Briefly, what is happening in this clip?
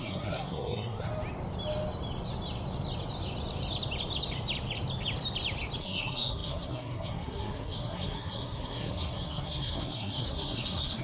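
Dense chorus of insects chirring in the vegetation, a continuous pulsing buzz.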